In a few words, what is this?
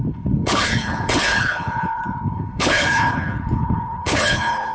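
suppressed pistol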